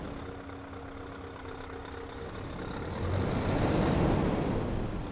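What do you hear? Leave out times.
Scania 770 hp 16-litre V8 diesel engine idling with a steady hum.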